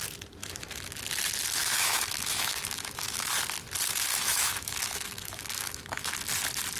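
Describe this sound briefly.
Soft cloth baby book crinkling and rustling in irregular bursts as it is squeezed, handled and mouthed.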